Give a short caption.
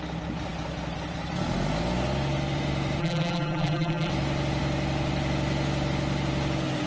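Mack E7 12-litre inline-six turbo diesel running at idle.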